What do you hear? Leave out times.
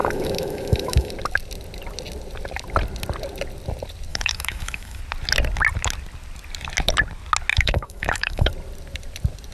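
Water sloshing and gurgling around a camera at and just below the sea surface, muffled.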